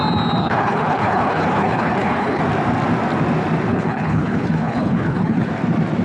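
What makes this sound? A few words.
crowd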